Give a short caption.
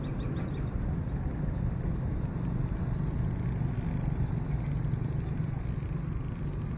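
Shimano FX 2500 spinning reel being wound in.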